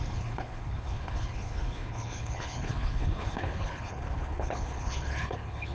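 Electric motor and propeller of an E-flite P-51D Mustang RC plane flying overhead: a thin, buzzing whine whose pitch slowly rises and falls. A handful of sharp clicks stand out over it.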